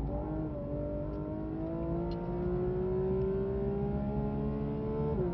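Porsche GT3 RS's naturally aspirated flat-six under hard acceleration, heard from inside the cabin: the engine note rises steadily, then drops suddenly about five seconds in with a quick upshift and climbs again.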